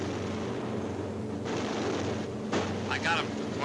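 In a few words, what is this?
aircraft engine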